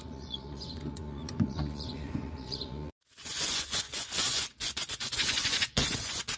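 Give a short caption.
Club Car golf cart accelerator pedal mechanism being worked back and forth by hand.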